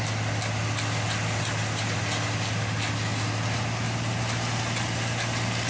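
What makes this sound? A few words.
engine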